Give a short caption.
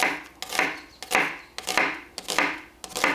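Chef's knife chopping spring onion and onion on a wooden cutting board.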